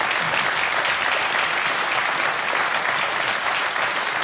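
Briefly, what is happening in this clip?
Studio audience applauding steadily, dense clapping of many hands.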